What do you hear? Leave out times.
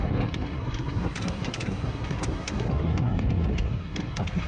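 Wind buffeting an open-air camera microphone, a steady low rumble, with many irregular sharp clicks and ticks from gear being handled.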